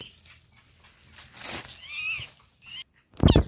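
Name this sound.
parakeet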